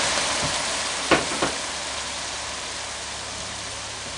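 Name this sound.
frying pan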